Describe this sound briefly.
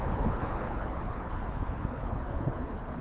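Cars passing on a street, mixed with steady wind noise on the microphone.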